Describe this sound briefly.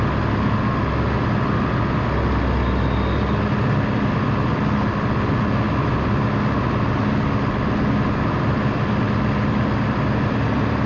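Case IH tractor engine running steadily under load while mowing grass, a constant drone.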